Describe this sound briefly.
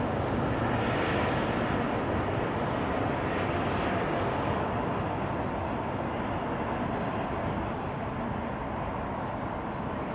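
Airbus A380-842 airliner passing overhead on approach with its landing gear down: steady jet engine and airframe noise that slowly fades as it moves away.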